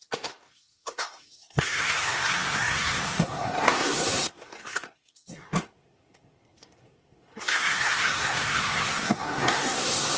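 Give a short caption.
Wiping, brush scrubbing and small plastic knocks on a smart toilet.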